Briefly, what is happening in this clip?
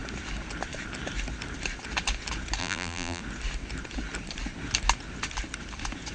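A horse's hoofbeats on a grass track at a quick pace, with many sharp clicks over a steady low rumble.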